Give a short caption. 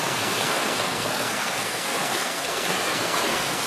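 Steady rushing and splashing of water as swimmers churn the pool close by.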